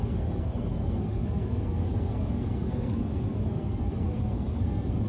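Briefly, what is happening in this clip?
Wind buffeting the microphone outdoors: a steady low rumble with no pauses.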